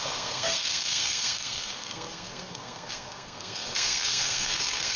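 Merguez sausages sizzling on a ridged grill pan. The sizzle grows quieter for a couple of seconds, then comes back louder suddenly about four seconds in.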